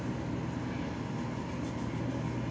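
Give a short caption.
A steady low hum with a rushing noise, like a fan or other running machine, with a few faint clicks.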